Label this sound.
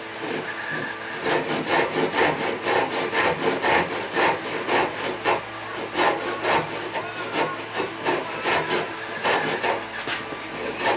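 hand saw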